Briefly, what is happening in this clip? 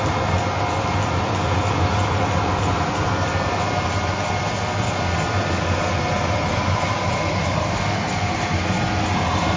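Eberspächer BA6 gasoline heater from a VW Bus running on a bench, giving a steady whirring hum with a deep low drone.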